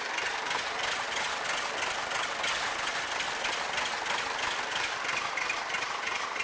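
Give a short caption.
MTZ-80 tractor's D-240 four-cylinder diesel engine idling steadily, heard close to the open engine bay.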